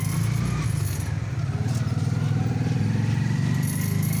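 Motor rickshaw engine running steadily while driving, heard from inside the passenger compartment. Under it, a faint whine rises slowly in pitch.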